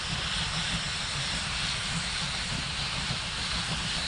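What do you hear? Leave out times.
BR 50 steam locomotive working past at close range.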